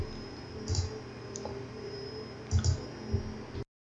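A few faint computer mouse clicks over near silence: one about a second in, another shortly after, and a quick double click near the end. The sound then cuts out to total silence.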